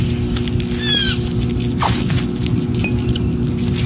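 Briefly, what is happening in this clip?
A songbird whistling clear rising notes, in groups of two or three with pauses between, over a steady low hum. Faint scattered clicks.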